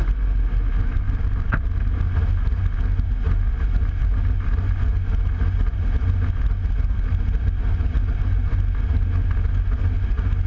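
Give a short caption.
Chevy 1500 mud truck's engine running, a steady deep rumble heard from inside the cab.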